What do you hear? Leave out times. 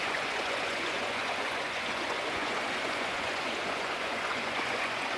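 Muddy floodwater flowing fast and rushing steadily past fence posts and netting, splashing white against the posts.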